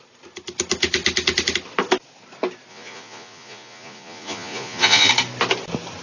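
Wooden mallet tapping on a pine frame to seat a part: a quick run of about ten knocks a second, a few single knocks, then a second quick run near the end.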